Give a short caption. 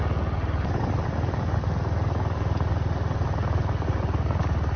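Small motorcycle engine running at speed with a fast low pulsing, mixed with wind rush.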